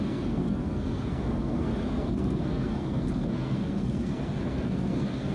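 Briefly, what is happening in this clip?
Automatic car wash machinery running, heard through the car's closed cabin: a loud, steady, deep rumble.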